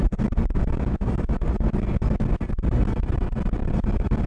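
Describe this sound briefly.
Car cruising at highway speed, heard from inside the cabin: a loud, rough rumble of road and wind noise, heaviest in the low end and choppy with many brief dropouts, like an overloaded microphone.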